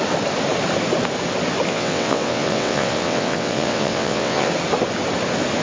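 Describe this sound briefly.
Linville Falls and the Linville River: a steady, even rush of falling and flowing water.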